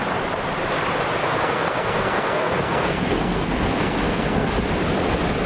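River water rushing and splashing against a Land Rover Defender 110 as it fords a river: a loud, steady wash of churned water, with wind buffeting the microphone.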